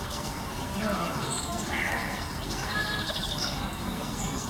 In a forest, birds singing, sheep bleat and kids have fun.
Ottignies-Louvain-la-Neuve, Belgium